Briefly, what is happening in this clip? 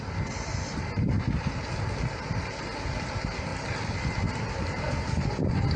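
Large tour coach's diesel engine running as the coach turns and pulls slowly across a junction, with wind buffeting the microphone in irregular gusts.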